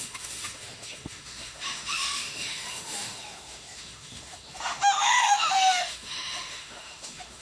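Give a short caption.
Rosecomb bantam roosters crowing, several crows in turn, with hens clucking between them.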